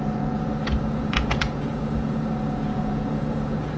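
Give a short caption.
Scattered clicks of a computer keyboard and mouse, some in quick pairs, over a steady low hum.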